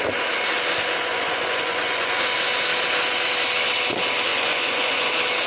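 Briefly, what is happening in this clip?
Handheld angle grinder running at full speed with a steady whine, its disc cutting thin plywood.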